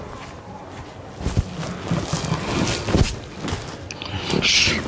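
Rustling and soft knocks of a person shifting on a leather sofa, the loudest knock about two and a half seconds in, followed by a short hiss near the end.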